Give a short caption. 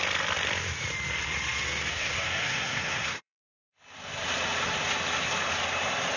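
Tractor engine running under load, driving a PTO forestry mulcher whose rotor grinds through undergrowth and soil in a loud, steady noise.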